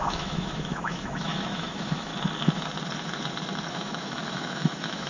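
Air compressor tank being drained of water: a faint sputtering hiss from the drain, dying away in the first half-second into a low steady hiss with a couple of small clicks.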